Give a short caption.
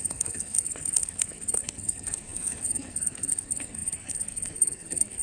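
Open wood fire crackling, with sharp irregular snaps and pops, as pearl millet spikes roast in the flames.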